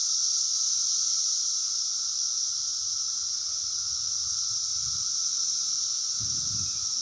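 A mass chorus of cicadas singing in the trees: one steady, high-pitched drone with a weaker, lower tone beneath it. Faint low rumbles come in during the last few seconds.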